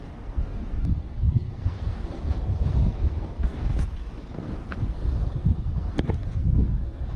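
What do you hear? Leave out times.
Wind buffeting the microphone in gusts, over the wash of sea waves breaking against the concrete tetrapods of a breakwater.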